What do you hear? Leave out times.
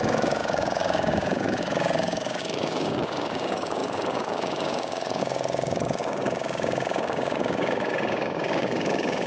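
An engine running steadily at an even level.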